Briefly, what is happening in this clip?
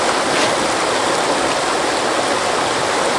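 Shallow rocky river running over riffles and small rapids.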